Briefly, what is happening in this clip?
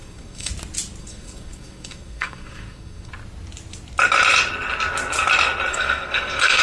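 Marbles clicking and rolling down a wooden zigzag marble run.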